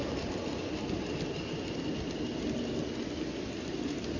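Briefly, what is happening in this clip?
Large-scale garden railway train running past close by.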